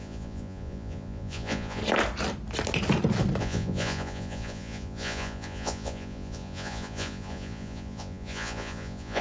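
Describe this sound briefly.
Orange clear-and-clay fizz slime being squished, folded and stretched by hand, giving scattered soft crackles and pops, with a few louder ones.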